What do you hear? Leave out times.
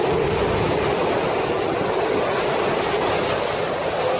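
Violent storm wind and driving heavy rain: a loud, steady rush that swells and eases a little but never breaks.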